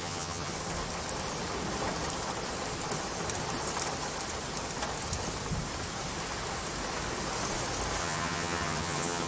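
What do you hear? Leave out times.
Steady rain falling and pattering.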